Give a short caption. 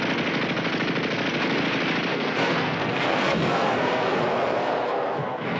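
Sustained machine-gun and rifle fire, rapid and continuous.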